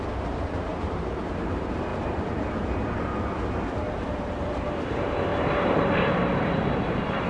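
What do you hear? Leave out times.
Jet engines of a Boeing 777 twin-jet airliner passing the runway.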